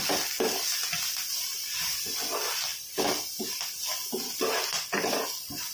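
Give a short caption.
Spatula stirring vegetables and paneer with spices in a non-stick kadhai, with repeated scraping and tapping against the pan.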